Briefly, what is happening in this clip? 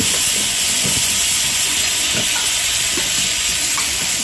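Food sizzling in a hot pan with a steady hiss, with light scrapes and taps from a utensil stirring it.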